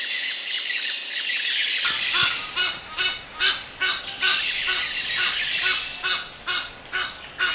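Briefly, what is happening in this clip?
Outdoor nature soundscape: a steady high-pitched insect drone.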